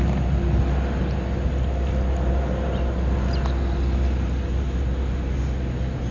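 Steady low rumble with a broad hiss of outdoor background noise, with no sudden events standing out.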